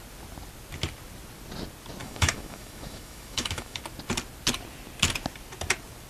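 Typing on a computer keyboard: irregular keystrokes, a few quick runs of keys in the second half, as figures are entered into a spreadsheet.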